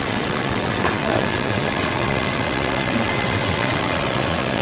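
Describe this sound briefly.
A steady rushing noise runs throughout, with a few faint, light clicks over it.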